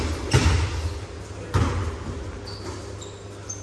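A basketball bouncing on a sports-hall floor, three thuds within about two seconds that echo in the large hall. They are followed by a few short high squeaks near the end.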